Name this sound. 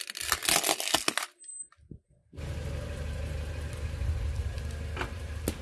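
crushed plastic toy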